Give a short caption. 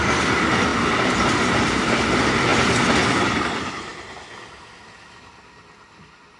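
Container freight train headed by a Siemens ER20 (class 223) diesel-electric locomotive passing close by.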